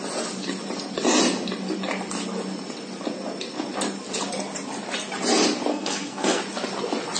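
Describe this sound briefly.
Two people eating very spicy instant noodles up close: chewing and slurping.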